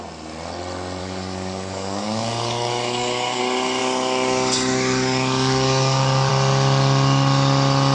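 Portable fire pump engine run up to high revs, its pitch climbing in steps and then holding a steady, loud drone as it drives water through the hoses. Near the end a hiss of water jets from the nozzles joins in.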